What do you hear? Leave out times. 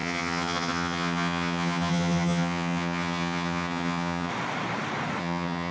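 Steady hum of city street traffic.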